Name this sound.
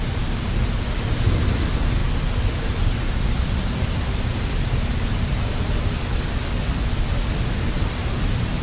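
noise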